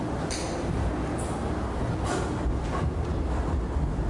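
A steady low rumble of room noise, with a few brief rustles of the book and ruler being handled.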